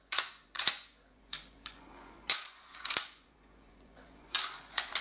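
Sharp metallic clicks and snaps from M1 Garand rifle parts being fitted and worked by hand, about ten at irregular intervals, some close together in pairs.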